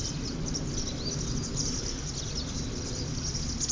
Battle Sewage Works, East Sussex, UK - Battle Sewage Works with Pied Wagtails
Recorded close to Battle Sewage Works with Tascam DR-05 and wind muff. Sounds: circular rotating settlement and filter tanks, 80-100 pied wagtails attracted by the insects and several hoots from passing trains.